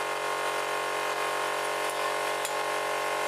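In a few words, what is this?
impact wrench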